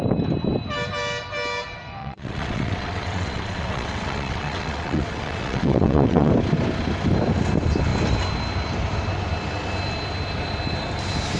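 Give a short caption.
Heavy diesel machinery running steadily.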